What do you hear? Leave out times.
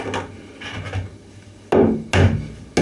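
Raw eggs being cracked open and dropped into sneakers.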